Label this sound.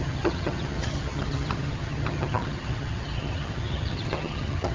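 bird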